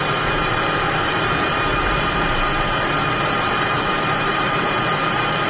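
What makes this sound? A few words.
lathe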